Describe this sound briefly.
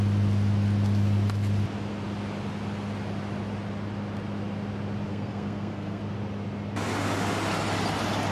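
Steady low vehicle engine hum with road and traffic noise, changing abruptly several times as one stretch of street recording gives way to the next.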